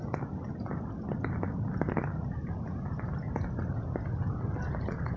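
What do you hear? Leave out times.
Storm-surge seawater washing and churning in foamy sheets over the shore: a steady rush with many small gurgles and crackles throughout.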